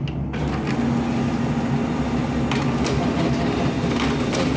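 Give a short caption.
HP LaserJet laser printer running with a steady hum.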